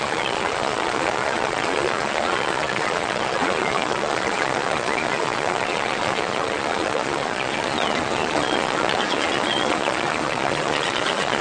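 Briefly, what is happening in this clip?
River water flowing steadily over a shallow riffle, an even, unbroken rushing.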